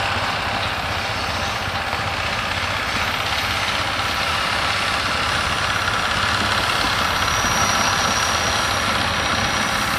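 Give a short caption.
Diesel locomotive at the head of a passenger train, its engine running steadily as the train approaches.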